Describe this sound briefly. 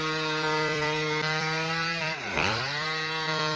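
Maestro two-stroke chainsaw running at high revs under load, ripping lengthwise along a felled coconut palm trunk.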